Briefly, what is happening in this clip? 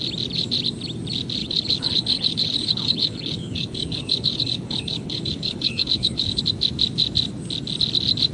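Insects chirping steadily.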